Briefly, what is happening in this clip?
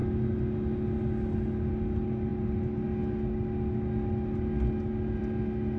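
Airbus A350's Rolls-Royce Trent XWB turbofan at takeoff thrust during the initial climb, heard from inside the cabin over the wing: a steady roar with a deep rumble and several held humming fan tones.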